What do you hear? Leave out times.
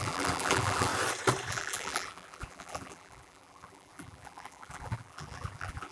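Model Flying Scotsman locomotive running past on the track with its coaches: a small electric motor humming under a dense clicking and rattling of wheels on the rails.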